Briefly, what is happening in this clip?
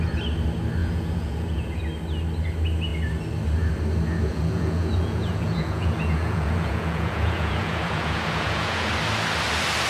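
A steady low drone under scattered short bird chirps.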